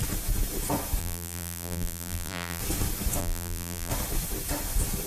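Firm pastry dough being kneaded by hand on a wooden chopping board: a run of irregular dull thumps and knocks as the dough is pushed and pressed into the board, with one sharper knock about two and a half seconds in.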